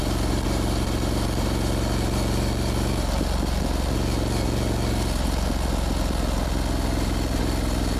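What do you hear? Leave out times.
Harley-Davidson Pan America's Revolution Max 1250 V-twin running as the motorcycle is ridden, its note shifting up and down in steps with the throttle.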